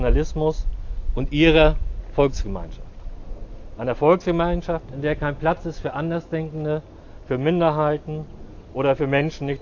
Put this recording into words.
Rede von Olaf Harms, Mitglied der Fraktion Die Linke, Bezirksversammlung Hamburg-Mitte, Vorsitzender der DKP